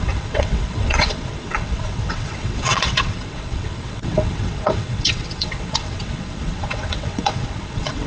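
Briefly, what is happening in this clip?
Close-up chewing and eating sounds, with scattered sharp clicks and scrapes of a plastic fork against a foil pie tin. A brief low rumble opens it.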